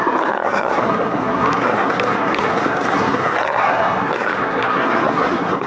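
Ice hockey skates scraping and gliding on the ice, a steady hiss, with scattered sharp clacks of sticks and puck.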